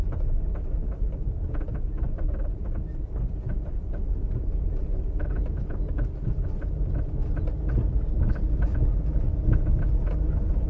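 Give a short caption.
Dacia Sport's four-cylinder petrol engine running as the car drives slowly, heard inside the cabin, with a steady low rumble and frequent small clicks and rattles as it rolls over cobblestones.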